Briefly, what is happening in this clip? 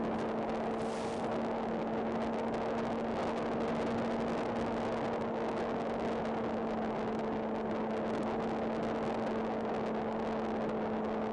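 Engine of a radio-controlled model Spitfire running at a steady high pitch, heard as a constant drone with a hissing edge, with a couple of brief crackles.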